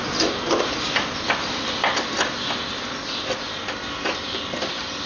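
Light, irregular metallic clicks and taps, roughly one every half second, from a nut and bolt on a car's subframe being started by hand.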